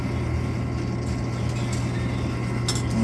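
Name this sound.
coin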